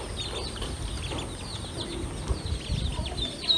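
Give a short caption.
Ducklings peeping.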